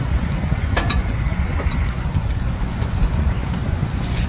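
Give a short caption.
Small wood fire crackling in a Lixada folding twig-burning stove, with a few light metallic clinks and rattles as a stainless steel pot hanging from its wire bail handle is set down on the stove.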